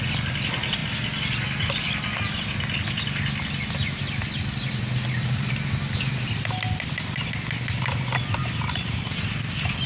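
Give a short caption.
Knife slicing banana on a plate: scattered small clicks.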